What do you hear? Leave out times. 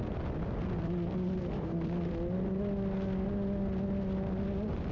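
Can-Am Maverick R's turbocharged three-cylinder engine running hard, heard from the cockpit, its pitch dropping and climbing again a few times as the driver works the throttle.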